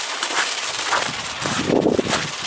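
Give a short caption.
Footsteps crunching on packed snow over a steady outdoor hiss.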